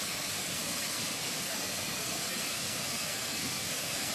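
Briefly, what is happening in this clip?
Thi Lo Su waterfall's steady rush of falling water, an even noise spread from low to high pitch.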